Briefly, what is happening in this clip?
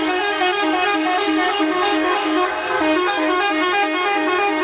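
Many vehicle horns from a long convoy of minibuses, buses, trucks and taxis honking together, a dense mix of overlapping horn tones that goes on without a break, sounded in salute to fallen soldiers and police.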